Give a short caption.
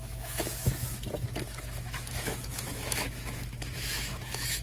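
Cardboard box being opened by hand: tape and packing tearing.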